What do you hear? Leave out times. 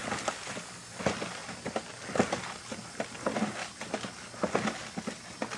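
Plastic toy push mower clattering and clicking irregularly as it is shoved back and forth through wet mud.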